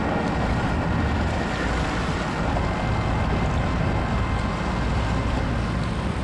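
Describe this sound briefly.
Wind buffeting the microphone in a steady low rumble, with small waves lapping against rocks.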